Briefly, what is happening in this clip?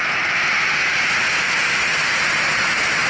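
Geothermal steam vent hissing loudly and steadily, a dense rushing hiss.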